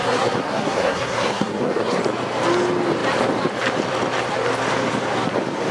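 Steady outdoor background noise: wind on the microphone with a faint steady hum underneath.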